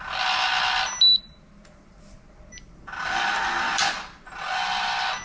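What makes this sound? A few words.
smart lock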